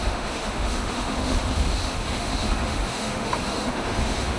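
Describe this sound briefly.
Wind and choppy lake water around a fishing boat: a steady low rumble and wash with no distinct events.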